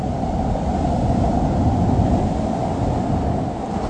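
Rough surf breaking on a rocky shore, mixed with wind rumbling on the microphone: a loud rushing noise that swells about halfway through.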